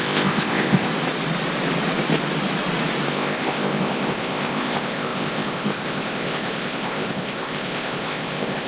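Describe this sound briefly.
A steady, even rushing noise that does not change.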